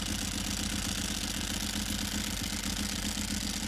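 Ducati 996R's 90-degree L-twin engine idling steadily.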